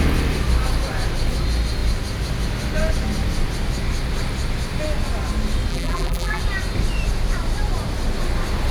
鹿野村, Luye Township - Small towns
In the street, Traffic Sound, Market, Small towns